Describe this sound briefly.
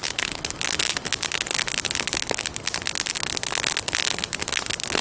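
Small wood campfire of sticks and twigs crackling and popping steadily as it burns well.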